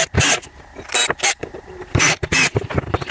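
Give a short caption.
Irregular knocks, clicks and scrapes of small hardware and a jigsaw being handled and set down on a wooden benchtop.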